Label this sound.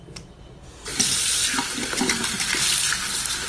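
water tap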